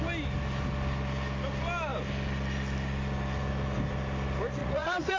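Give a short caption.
Engine of a crack-sealing rig running at a steady speed, a constant low hum, with voices talking over it in places.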